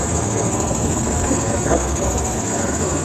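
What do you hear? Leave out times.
Steady high-pitched chorus of chirring insects, with a few short clicks scattered through it.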